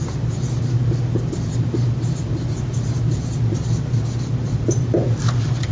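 Dry-erase marker writing on a whiteboard: a run of faint marker strokes over a steady low hum, with a brief rising tone about five seconds in.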